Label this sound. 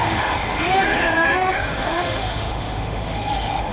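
RC car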